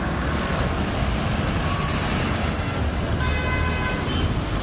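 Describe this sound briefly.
Dense city traffic: buses, auto-rickshaws, motorcycles and cars running past close by, with a steady engine rumble and tyre noise. Short horn toots sound several times.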